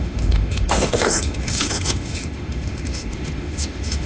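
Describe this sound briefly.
Small metal items clinking and jangling as they are handled.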